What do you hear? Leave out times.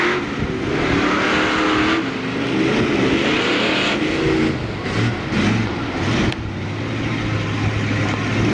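Lifted mud-truck engines rumbling with throttle blips.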